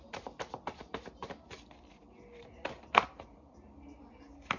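A deck of tarot cards being shuffled by hand: quick card taps about five a second, stopping about two seconds in, then a few single card clicks, the loudest about three seconds in.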